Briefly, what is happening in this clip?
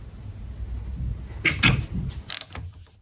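A drill press runs steadily as it bores down into a wooden tool handle through its metal ferrule.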